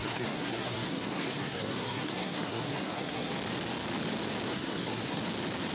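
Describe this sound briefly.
A steady, even hiss with no distinct knocks, clicks or tones.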